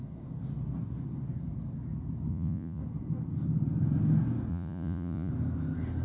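Ballpoint pen scratching across paper in short strokes as words are written, over a steady low background rumble.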